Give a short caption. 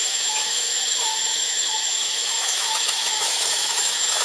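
Steady insect chorus: an even high hiss with a constant thin whine above it, and faint short chirps now and then.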